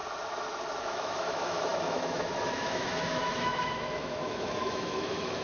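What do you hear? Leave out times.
Class 854 diesel-hydraulic locomotive approaching on curved track and passing close with a coach in tow. The engine and wheel noise grows steadily louder.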